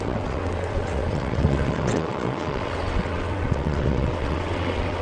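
The four CFM F108 turbofan engines of a Boeing KC-135R Stratotanker running steadily at taxi power as the tanker turns on the runway, a distant jet noise over a constant low hum.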